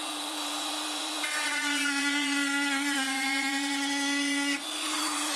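Fein cordless oscillating multi-tool running at a steady pitch, its blade cutting through a wooden batten for about three seconds in the middle. The motor then slows with a falling pitch near the end as the trigger is released.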